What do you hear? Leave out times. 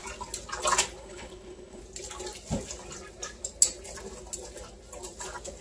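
Hands being washed under a running tap in a stainless steel kitchen sink: water running and splashing, with irregular small clicks and knocks.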